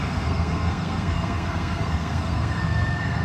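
Steady low engine drone of aircraft cabin noise, the soundtrack of aerial footage played over the hall's speakers, with a faint high steady tone joining about two and a half seconds in.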